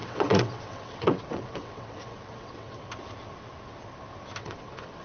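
Two short sharp clicks about half a second apart near the start, then a few faint ticks: a marker and hands working against the underside of a truck hood. A faint steady hum runs underneath.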